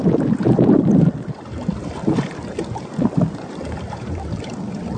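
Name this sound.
wind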